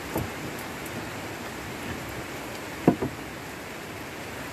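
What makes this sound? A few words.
hammer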